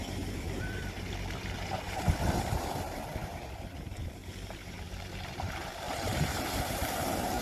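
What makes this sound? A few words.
sea waves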